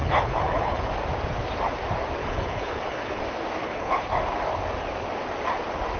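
Several short animal calls, spaced a second or two apart, with one sharp click near the end.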